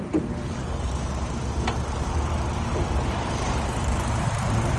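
Car hood being unlatched and raised on a 2010 Kia Soul: a few sharp clicks right at the start and one more about two seconds in, over a steady low vehicle hum.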